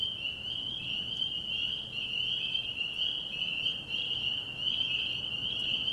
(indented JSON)
{
  "title": "Downe, NJ, USA - toad road",
  "date": "2017-04-12 21:00:00",
  "description": "roadside recording featuring spring peepers and Fowler's toads",
  "latitude": "39.33",
  "longitude": "-75.08",
  "altitude": "22",
  "timezone": "America/New_York"
}